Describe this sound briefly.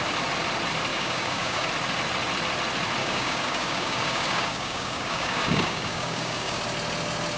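International DT466 7.6-litre inline-six turbo diesel running steadily while the truck's hydraulic aerial boom is worked.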